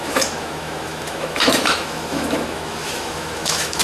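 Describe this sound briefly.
A screwdriver clinking and scraping against the metal case of a lawn mower transaxle as the split housing is pried apart, with scattered metal clicks and knocks.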